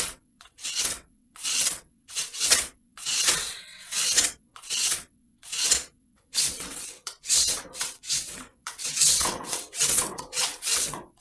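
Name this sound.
pneumatic valve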